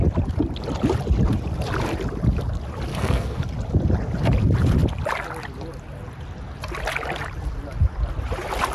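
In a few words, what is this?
canoe paddle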